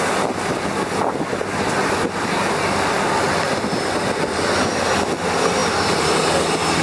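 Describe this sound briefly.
A river boat's engine running steadily under way, mixed with wind buffeting the microphone and the rush of the boat's wake alongside.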